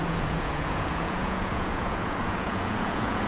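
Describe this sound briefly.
Street traffic: vehicle engines running with a steady road hum.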